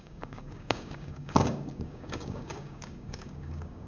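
A small fabric coin purse being folded and closed by hand: cloth rustling with a run of sharp clicks, the loudest about one and a half seconds in.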